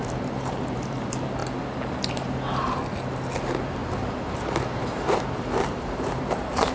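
Close-up chewing of a mouthful of crispy breaded pork cutlet (tonkatsu): a scattered run of small crunches and wet mouth clicks, over a steady low hum.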